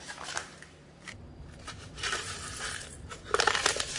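Paper seasoning envelope crinkling and rustling as dry onion soup mix is shaken out of it into the pot, with the loudest crinkling near the end.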